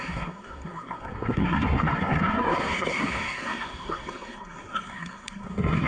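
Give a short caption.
Scuba diver breathing through a regulator underwater.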